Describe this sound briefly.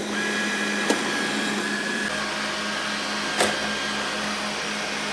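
Xiaomi Mi robot vacuum cleaner starting a cleaning run.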